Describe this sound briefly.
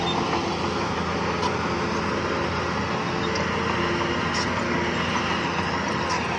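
The diesel engine of heavy earthmoving machinery running steadily under work.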